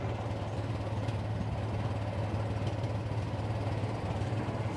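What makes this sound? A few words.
vehicle engine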